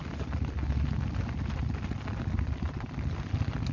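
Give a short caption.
Steady rain pattering, with a low, unsteady rumble underneath.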